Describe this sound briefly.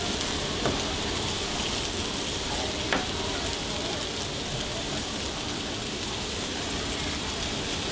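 Food sizzling steadily on a hot iron sizzle plate under a pile of spaghetti, with a few light knocks.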